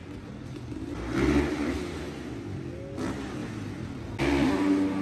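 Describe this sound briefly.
Freestyle motocross bikes revving hard as they take off on the jumps.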